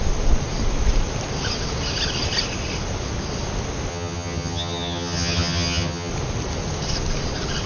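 Riverside outdoor ambience: insects buzzing in short high bursts, twice, over a steady low background noise, with a single short falling bird chirp about five seconds in.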